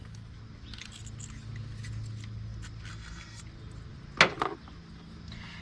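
Light clicks and scrapes of a screwdriver working at a plastic sensor connector on an engine, with one brief sharp squeak about four and a half seconds in, over a steady low hum.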